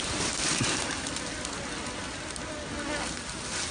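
Flies buzzing around a freshly dead wild boar's carcass over a steady high insect hiss, with a few light clicks.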